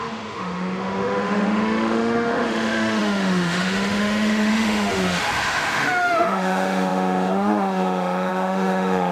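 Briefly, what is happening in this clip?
Rally car engine revving hard and dropping back over and over as it accelerates, shifts gear and brakes on a twisty tarmac stage.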